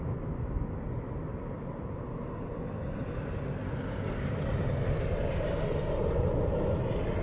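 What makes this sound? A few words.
traffic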